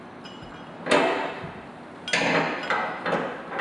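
Steel parts clanking: a steel skid-shoe bracket and its bolts knocking against the steel snow plow blade as they are handled, two loud ringing clanks about a second and two seconds in, then a couple of lighter knocks.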